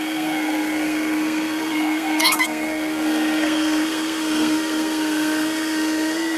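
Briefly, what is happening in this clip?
John Deere 160LC excavator running under load with a steady whine, handling a large boulder in its bucket.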